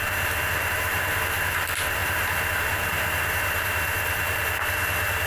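Steady background hum and hiss with a faint, thin high whine, broken by two short clicks about one and a half and four and a half seconds in.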